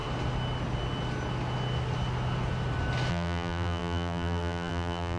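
Class 158 diesel multiple unit's engines running with a steady low drone as it approaches slowly over the points. There is a brief hiss about halfway through.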